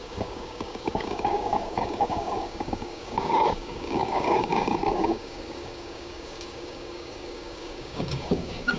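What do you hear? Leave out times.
Breville air fryer oven running, a faint steady hum.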